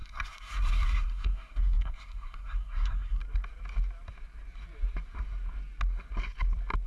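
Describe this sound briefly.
Wind gusting on the helmet camera's microphone as a deep, uneven rumble, with a few sharp clicks and knocks from hands working on the front of the parked dirt bike.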